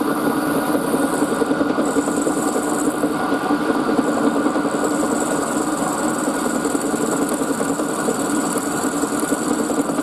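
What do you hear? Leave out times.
Milling machine running with an end mill cutting a brass block in a vise: a steady machine hum with a high hiss that comes and goes.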